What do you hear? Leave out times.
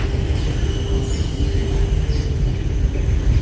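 Wind rumbling on the microphone, a steady low buffeting, with faint steady tones above it.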